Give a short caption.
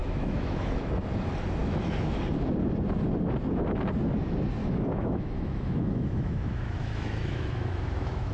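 Motorcycle being ridden at low speed.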